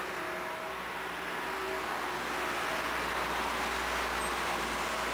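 Street traffic: a car passes close by, its engine and tyre noise swelling to a peak about four seconds in and then easing as it moves off.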